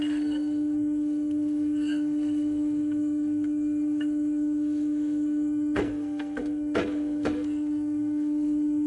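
Steady single-pitched hum of a metalworking press's motor running, with three sharp metal knocks between about five and a half and seven and a half seconds in as a steel tube is handled at the die.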